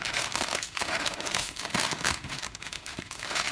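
A plastic packet of bánh tráng xốp spring roll wrappers crinkling and rustling irregularly as hands open it and handle it.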